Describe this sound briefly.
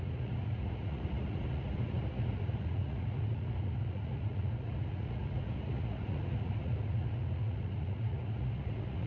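Steady drone of a sightseeing aircraft's engine heard inside its cabin in level flight: a loud, constant low hum under an even rushing hiss.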